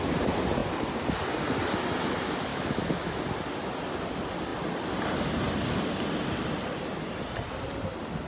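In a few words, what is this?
ocean waves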